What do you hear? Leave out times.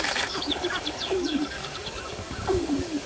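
Displaying male sharp-tailed grouse cooing: short low hoots, each sliding down in pitch, repeated over and over, the courtship calls made with the inflated purple neck sacs.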